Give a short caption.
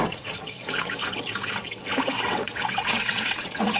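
Kitchen tap running into a stainless steel sink, the water splashing unevenly over a bunch of garlic chives being rinsed by hand.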